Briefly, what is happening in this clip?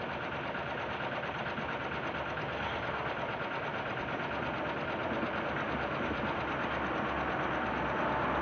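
Steady machine-like running noise.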